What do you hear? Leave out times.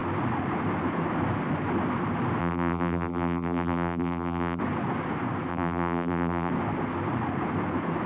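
RL-10 liquid-hydrogen/liquid-oxygen rocket engine test firing: a steady, unbroken rushing noise of the exhaust, with no change in level.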